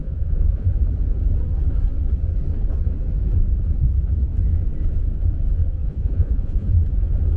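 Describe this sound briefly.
Airliner cabin noise while taxiing after landing: a steady low rumble from the engines and the rolling aircraft.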